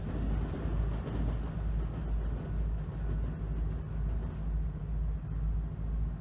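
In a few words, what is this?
train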